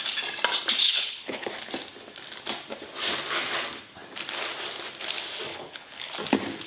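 Cardboard packaging being opened by hand: the end flap of a tripod box pulled open and its contents slid out, with a plastic bag crinkling, in a run of short rustles and scrapes. A brief knock about six and a half seconds in.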